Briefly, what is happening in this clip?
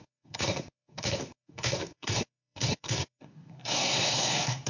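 Typewriter key strikes.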